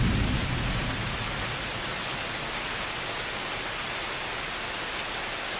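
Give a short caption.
Steady rain hissing down, with rolling thunder.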